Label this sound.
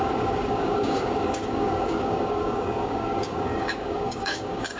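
cookware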